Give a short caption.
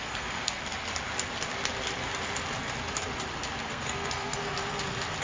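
OO gauge model coal train, hopper cars and caboose, rolling past on curved track.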